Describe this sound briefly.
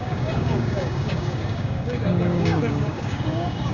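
Crowded market street: motorcycle engines running and passing close by, swelling and fading, over the chatter of many people.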